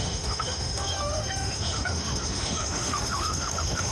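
A flock of chickens clucking and peeping softly, in many short scattered calls, while they peck at food on the ground. Behind them runs a steady high-pitched insect trill.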